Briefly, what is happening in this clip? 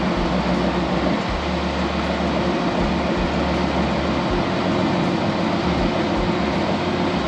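Milk tanker truck's pump and engine running steadily as milk is sucked out of the dairy vat through the hose into the truck.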